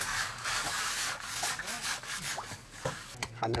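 Coarse scraping and rustling as hands dig through a woven sack of loose material, loudest in the first second and a half. A few sharp knocks follow toward the end.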